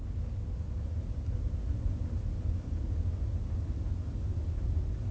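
Steady low rumble with no other distinct sound.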